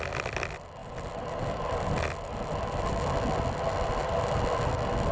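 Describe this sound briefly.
Wind rushing over a bike-mounted action camera's microphone at road-racing speed, mixed with tyre and road noise from a road bike on wet pavement, with a few brief lulls.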